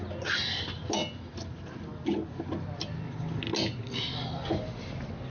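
Hydraulic quick-connect couplers being pushed onto a compact tractor's fittings: about five sharp metallic clicks and clacks, spread out, as the spring-loaded coupler sleeves are worked against their strong springs.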